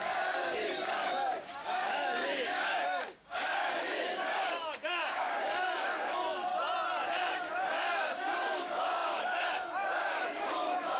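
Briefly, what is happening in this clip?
A large crowd of demonstrators shouting together, many voices at once, loud and continuous.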